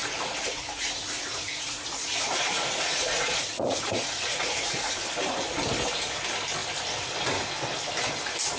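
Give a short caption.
Tap water running steadily into a kitchen sink while fish are cleaned under it, with scattered sharp knocks and clicks from handling the fish and tools against the sink.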